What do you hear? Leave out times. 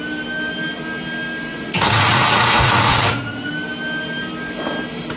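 Two tack welds with an electric arc welder, each a steady hiss over a low buzz.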